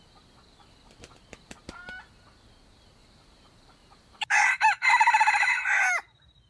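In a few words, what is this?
rooster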